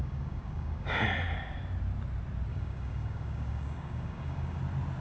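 Mobility scooter moving along a paved path: a steady low hum from its electric drive and tyres rolling on asphalt. About a second in comes a short voice sound from the rider.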